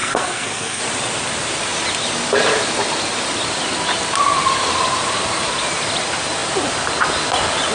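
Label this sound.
cricket field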